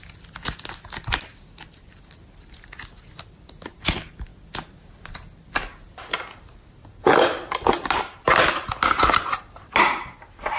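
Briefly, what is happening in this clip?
Soft pink and white clay being pulled apart and squeezed by hand, giving a run of irregular soft tearing and crackling sounds.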